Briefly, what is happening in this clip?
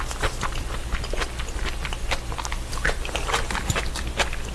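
Close-miked chewing of a big mouthful of spaghetti in tomato sauce.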